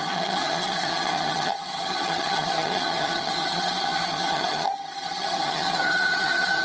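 Steam hissing steadily from a standing GWR 2800-class steam locomotive. Two short sharp clicks come about one and a half and four and a half seconds in, and a faint thin whistle tone starts near the end.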